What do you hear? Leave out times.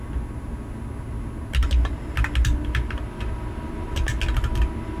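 Typing on a BM43 40% mechanical keyboard fitted with Ms Piggy switches.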